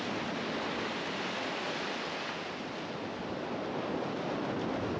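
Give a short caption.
Sea waves washing against a rocky shore, a steady rushing that swells and eases.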